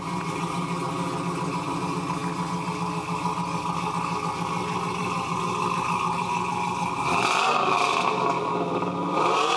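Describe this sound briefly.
2002 Pontiac Trans Am WS6's LS1 V8.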